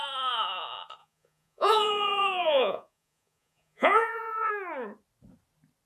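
A woman's voice giving three long wordless cries, each about a second long and sliding down in pitch at the end, with short gaps between them.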